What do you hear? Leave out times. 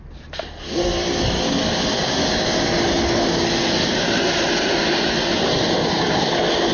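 Pressure washer running steadily, its wand spraying a jet of water against a mower's wheels and deck.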